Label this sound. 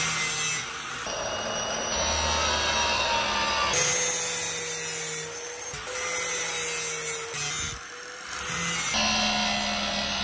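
angle grinder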